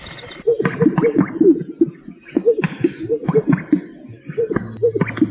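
Male greater sage-grouse courtship display: its inflated yellow chest air sacs make a run of low bubbling pops and gurgles, coming in quick clusters.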